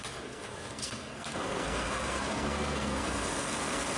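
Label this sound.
computer keyboard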